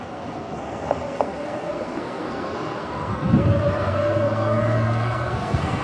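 Sur-Ron electric dirt bike riding, its motor whining and rising and falling in pitch with speed, over tyre and wind noise on wet pavement. Two light clicks come about a second in. From about three and a half seconds a louder low rumble joins as the bike speeds up and turns off onto grass.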